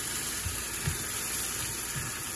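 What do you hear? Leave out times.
Shredded chicken and bamboo shoots sizzling in a nonstick frying pan as a splash of water and sauce cooks in, a steady hiss. A wooden spatula stirs the food and knocks softly against the pan now and then.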